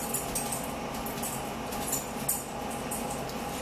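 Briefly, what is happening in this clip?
Mukbang eating sounds: forks clicking and scraping on plates and close chewing, as scattered short clicks over a steady background hum.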